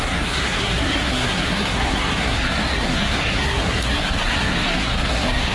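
City street ambience: a steady low rumble of road traffic mixed with wind on the microphone, with a couple of faint short bird chirps.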